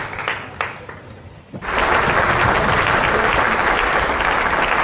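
Applause: the clapping thins out and almost stops in the first second and a half, then swells back in full about two seconds in and holds steady.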